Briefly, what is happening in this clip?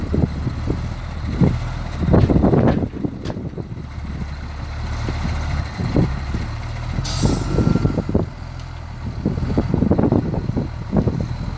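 Cummins six-cylinder diesel of an M936A2 military wrecker truck running at low speed as the truck creeps forward and climbs loading ramps, with irregular knocks throughout.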